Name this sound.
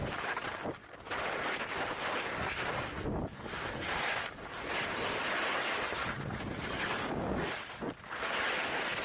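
wind noise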